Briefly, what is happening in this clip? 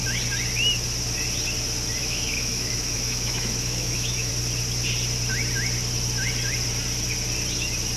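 Outdoor ambience from a live wildlife camera: many short bird chirps and whistles throughout over a steady high insect drone and a low steady hum.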